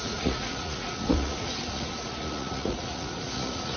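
A plastic spice shaker shaken over cubes of raw venison: a few soft taps over a faint steady hiss.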